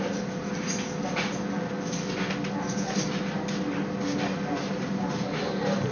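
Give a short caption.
Heavy hardened-steel CISA padlock handled and turned over in the hands.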